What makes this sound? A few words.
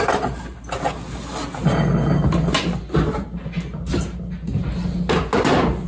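hand tools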